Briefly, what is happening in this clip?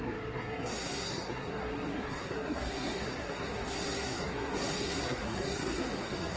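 Amtrak Acela Express train rolling past at low speed, with a steady rumble of wheels on rail.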